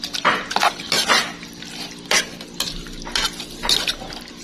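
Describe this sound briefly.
Metal spoon stirring and tossing cooked pork in a metal saucepan.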